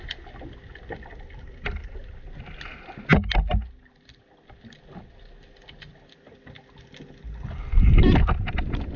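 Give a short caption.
A submerged action camera's muffled underwater sound: swelling low rushes of moving water, scattered sharp clicks and crackles, and a faint steady hum.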